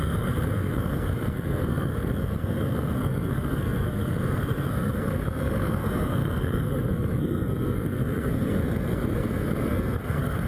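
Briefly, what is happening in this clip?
Loud, steady rush of wind buffeting the camera microphone, driven by the airspeed of an unpowered speed-flying descent.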